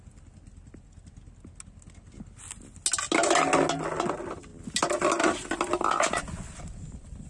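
Empty plastic bottles knocking and clattering against a large aluminium bowl, which rings briefly. Quiet at first, then a clatter about two and a half seconds in and another about four and a half seconds in.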